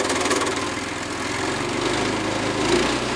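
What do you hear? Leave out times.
Woodland Mills HM122 portable bandsaw mill running, its small gas engine driving the band blade through a log.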